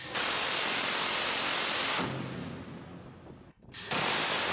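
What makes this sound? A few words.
rotary cannon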